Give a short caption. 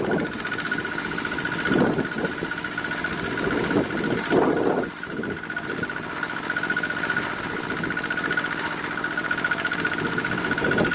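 Two-wheel walking tractor's single-cylinder diesel engine running under heavy load as it hauls a trailer of rice sacks through deep mud.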